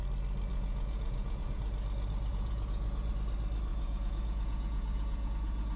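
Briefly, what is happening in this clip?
Caterpillar D7 dozer's diesel engine cold-starting after glow-plug preheat.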